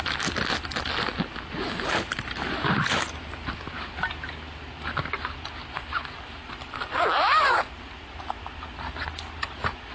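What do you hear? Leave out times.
Camping gear being unpacked and handled by hand: scattered rustling, crinkling and crunching.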